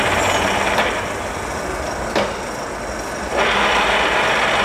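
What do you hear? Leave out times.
Huron MU6 universal milling machine running under power.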